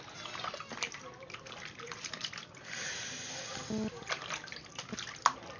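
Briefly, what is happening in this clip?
A hand squeezing and stirring raw chicken pieces in a steel bowl of water: irregular wet squelches, splashes and drips.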